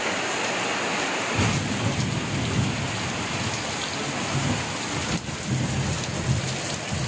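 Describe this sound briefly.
Heavy tropical rain pouring down steadily.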